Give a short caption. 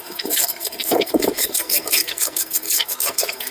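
Small trowel scraping and tapping on wet cement mortar as it is smoothed: a run of irregular, quick scratchy clicks.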